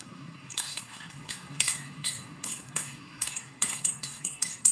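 A metal spoon scraping and knocking against stainless steel bowls as chopped onion and tomato are scraped from one bowl into another: a quick, irregular run of metallic clinks and scrapes, some ringing briefly.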